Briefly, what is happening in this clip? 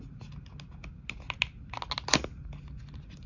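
A small paperboard lip-tint box being opened by hand, its sealed end flap pulled and torn free.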